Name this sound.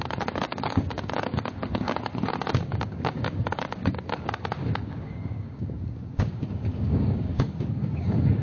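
fireworks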